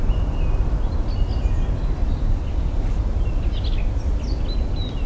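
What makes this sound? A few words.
birds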